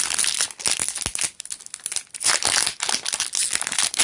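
Foil wrapper of a trading-card pack crinkling and tearing as it is handled and opened, in two spells with a short pause about one and a half seconds in.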